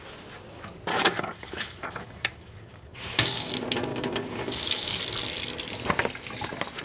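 Lab sink faucet turned on by hand. A couple of short knocks come in the first seconds, and about three seconds in the water suddenly starts running and splashes steadily into the stainless-steel basin.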